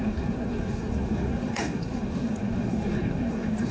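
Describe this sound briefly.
A metal fork clinking now and then against a plate while sausages are laid around fried eggs, over a steady low hum.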